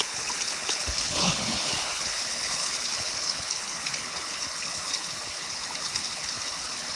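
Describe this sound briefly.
Water spraying down onto a gas grill, splashing and running off its lid and control panel.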